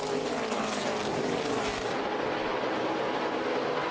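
NASCAR Cup stock cars' V8 engines running flat out, heard through the TV broadcast: the engine note falls in pitch over the first couple of seconds as the cars go by, then holds steady.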